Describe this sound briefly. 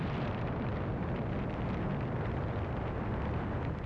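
Heavy wind rushing over and buffeting the camera's microphone during a fast speedflying descent.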